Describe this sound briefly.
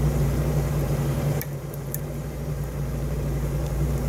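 A steady low hum with a hiss over it, stepping abruptly up and down in level several times. A few faint sharp clicks come from a pick working the pins inside a lock cylinder.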